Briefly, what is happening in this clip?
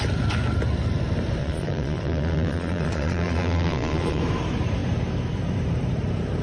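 Honda scooter's engine running under way, its pitch rising several times as the rider accelerates, with wind and road noise throughout.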